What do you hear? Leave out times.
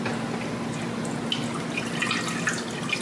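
Chicken stock pouring from a carton into a stainless-steel stockpot, splashing and trickling.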